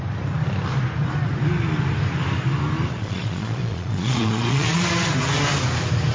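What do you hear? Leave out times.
Many dirt bike engines running at once, revving up and down over and over on top of a steady low engine drone, as riders try to ride and push up a rocky hill climb.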